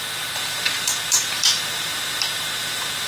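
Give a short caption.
Push buttons on a MegaBee eye-gaze writing tablet being pressed: sharp plastic clicks at irregular intervals, often two in quick succession, as letters are entered one at a time on its display.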